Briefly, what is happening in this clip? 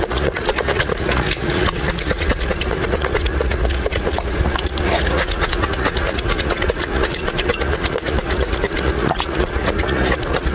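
Close-miked eating of crab and shrimp: a dense run of wet chewing and small cracking clicks of shell, over a steady low hum.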